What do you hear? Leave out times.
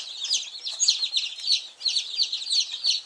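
A large brood of two-day-old chicks peeping continuously, many short, high-pitched, falling peeps overlapping in a dense chorus.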